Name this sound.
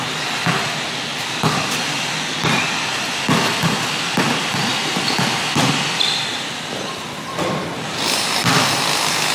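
basketball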